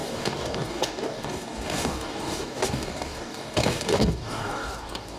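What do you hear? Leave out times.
Heavy metal clunks and scraping from a QuickJack car-lift frame being handled and loaded into a truck, in irregular bouts.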